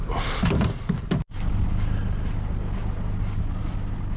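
Steady low engine hum, with a short clatter of knocks about a second in and a brief dropout to silence just after.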